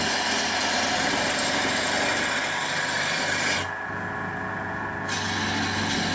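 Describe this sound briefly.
Wood lathe turning a mallet blank while a hand-held gouge cuts the spinning wood: a rough, continuous scraping hiss of the cut over a steady machine hum.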